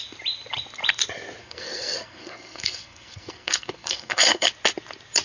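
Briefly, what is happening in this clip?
Close-up mouth and hand sounds of fish head curry and rice being eaten by hand: wet chewing, lip smacks and sharp clicks throughout.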